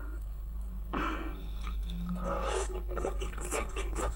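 A person chewing a mouthful of cauliflower casserole close to the microphone, with a run of small wet mouth clicks in the second half. There is a short burst of noise about a second in.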